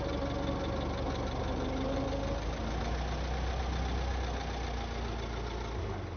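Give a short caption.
Ford Model T's four-cylinder engine running steadily in top gear as the car drives along.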